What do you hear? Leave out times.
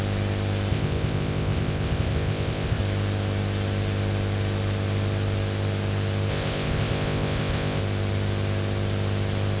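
Steady low electrical mains hum with many overtones, under a constant hiss and a faint high whine, unchanging throughout; the soundtrack carries no other sound.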